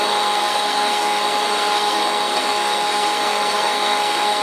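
Steady room tone: an even hiss with a faint electrical hum and a few thin, steady high whines, unchanging throughout.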